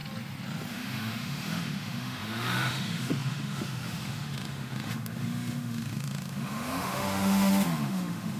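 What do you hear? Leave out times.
ATV engines revving in deep mud.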